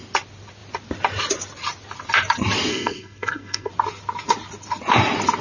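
Scattered small clicks and scraping as a screwdriver turns screws into the plastic motor housing of a POLTI Lecoaspira 705 AL vacuum cleaner, with handling noise from the housing. A slightly louder click comes about two and a half seconds in, followed by a brief scratchy rub.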